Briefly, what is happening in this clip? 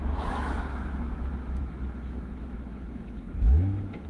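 Exhaust note of a stock Toyota Supra 2.5GT's twin-turbo straight-six, a steady low drone in gentle driving with upshifts at about 1500–1900 rpm.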